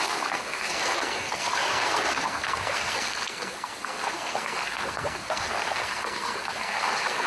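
Shallow stream water splashing and sloshing as people wade through it, a steady crackling of small splashes.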